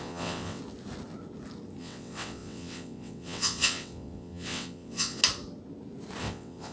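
Ceiling fan pull-chain switch clicking as the chain is pulled to change the fan's speed: two pulls, each a quick sharp double click, a few seconds in and again about a second and a half later. The running hugger ceiling fan makes a steady low noise underneath.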